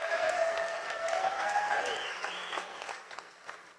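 Audience applauding, with voices calling out over the clapping; it swells and then dies away near the end.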